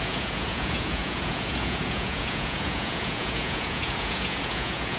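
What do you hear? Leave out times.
Heavy rain and hail pouring down in a storm: a steady hiss of water.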